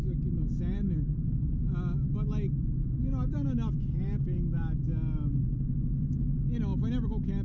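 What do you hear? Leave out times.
Steady low drone of a Honda car's engine and tyres heard from inside the cabin while driving at road speed, with a man's voice talking over it on and off.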